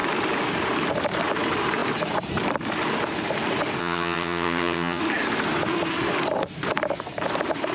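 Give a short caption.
Fezzari La Sal Peak full-suspension mountain bike ridden fast down a dirt trail.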